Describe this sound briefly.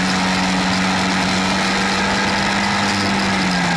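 Quad bike engine running at steady cruising revs.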